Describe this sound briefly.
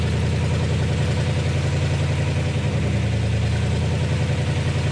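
Freshly rebuilt Mopar 318 V8, just fired up on its first run, running steadily while it is broken in.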